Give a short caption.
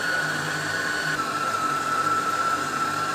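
Electric stand mixer's motor starting with a rising whine while the dough hook works flour and oil into dough.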